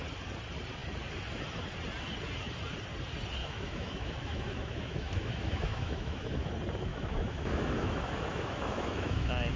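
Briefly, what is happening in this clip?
Steady road and traffic noise with wind rush, heard while riding on a moving motorbike through city streets.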